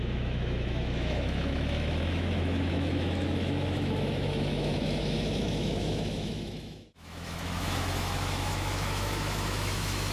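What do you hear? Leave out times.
Tractor diesel engine running steadily.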